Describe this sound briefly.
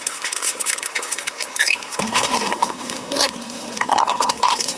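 Handling noise while fitting wheels to a portable fridge with a screwdriver: irregular clicks, taps and rattles of hard plastic parts and small metal screws, with some scraping.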